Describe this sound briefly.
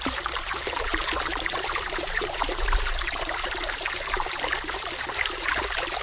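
Flowing stream, water babbling and trickling steadily, with a low rumble underneath.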